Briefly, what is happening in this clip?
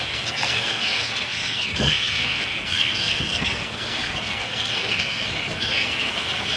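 A large flock of seabirds calling continuously over the water, many short high calls overlapping into a steady chatter: birds working bait over a sand eel blitz.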